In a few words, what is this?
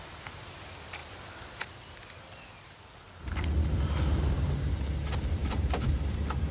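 van interior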